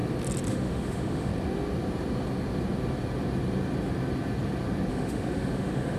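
Steady drone of jet engines and rushing air inside an airliner cabin during the climb after takeoff.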